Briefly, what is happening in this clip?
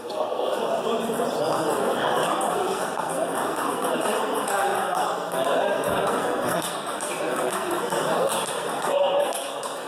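Table tennis ball being hit back and forth in rallies: a run of sharp, irregular clicks of the celluloid ball off paddles and table tops, echoing in a hall.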